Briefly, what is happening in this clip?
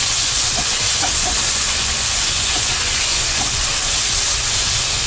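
Marinated beef slices sizzling in a nonstick frying pan as they are stirred with a plastic spatula: a steady hiss.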